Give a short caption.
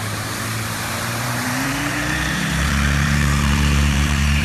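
SuperSTOL light aircraft's engine and propeller running at low power while it taxis on the beach.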